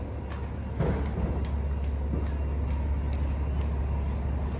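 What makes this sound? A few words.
street traffic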